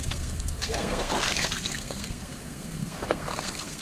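Water lapping and splashing against a plastic fishing kayak's hull, with scattered light knocks and clicks.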